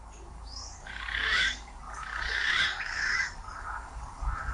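Green pigeon (punai) calls from a hunting lure recording: a run of short, harsh, rasping notes, the loudest about one and a half and two and a half seconds in.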